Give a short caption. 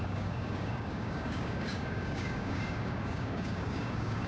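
BNSF double-stack intermodal train's well cars rolling past steadily: a constant low rumble of steel wheels on rail, with scattered light wheel clicks and a faint thin high ringing tone underneath.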